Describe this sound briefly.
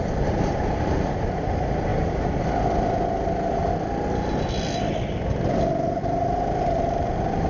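Go-kart motor running at racing speed, heard from the driver's seat, loud and continuous, its pitch rising and falling again and again as the throttle comes on and off through the corners.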